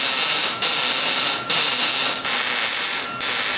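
Wire-feed welder arc on thin 14-gauge steel square tube, sounding in a string of short welds, each under a second, with brief breaks between. The joint is being laid bead by bead so the thin tube ends don't burn through.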